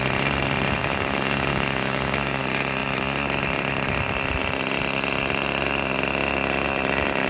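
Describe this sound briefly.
OS Max FP two-stroke model glow engine running on a test stand with its propeller.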